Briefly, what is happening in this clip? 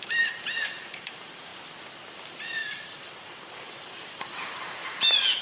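Birds calling: a short, harsh call of falling tones, repeated about half a dozen times.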